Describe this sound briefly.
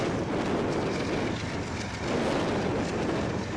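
Diesel locomotives of a CN freight train running under power as they pull slowly past, a loud, steady engine rumble mixed with wind buffeting the microphone.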